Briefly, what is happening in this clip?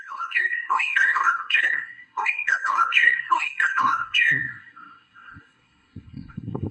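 Straw-headed bulbul (cucak rowo) singing in three bursts of rapid, rising and falling notes, with short pauses between.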